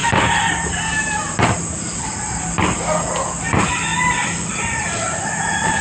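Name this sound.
basketball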